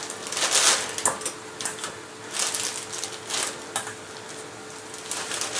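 Plastic bag of potato flour crinkling in a series of short bursts as marinated chicken pieces are dropped into it by hand from a steel bowl.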